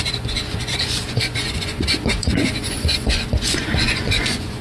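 Dixon No. 2 HB wooden pencil writing on paper: faint, irregular scratches and small taps of the pencil strokes.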